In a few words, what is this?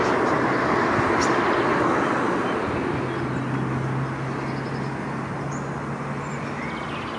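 river water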